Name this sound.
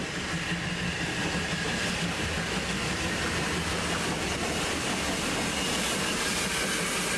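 steam train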